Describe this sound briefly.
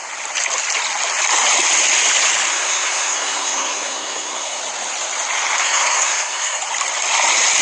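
Small ocean waves breaking and washing up a sandy beach.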